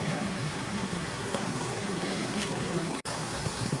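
Steady low outdoor rumble of background noise, such as passing traffic and wind on the microphone, with a brief dropout about three seconds in.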